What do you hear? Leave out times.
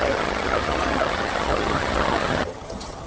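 Steady rush of a river running through a snowy wetland.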